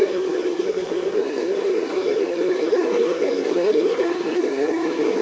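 A five-segment solid rocket booster firing on a horizontal static test stand: a steady, unbroken noise heard through a TV's speakers, so its sound sits mostly in a narrow mid-low band.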